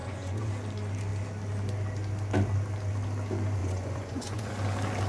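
Chicken pieces frying in oil in a pan, a steady, even sizzle, with a single sharp knock about two seconds in and a low steady hum beneath.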